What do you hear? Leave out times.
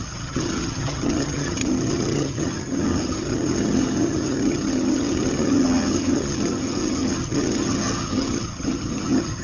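Dirt bike engine running hard under racing throttle, revving up and easing off again and again.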